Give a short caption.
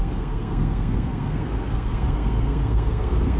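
Class 150 Sprinter diesel multiple unit arriving at a platform, its engine and wheel noise growing steadily louder as it draws alongside.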